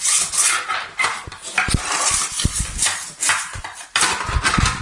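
A pug eating from a foil food tray, with repeated wet licking and chewing noises and a few sharp knocks as the tray is nosed along the tile floor.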